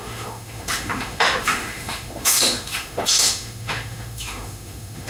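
Close-up eating sounds of a man chewing soul food: a few sharp, loud smacks and clicks of the mouth, about a second apart, over soft chewing.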